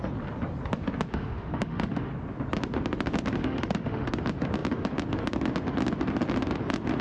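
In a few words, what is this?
fireworks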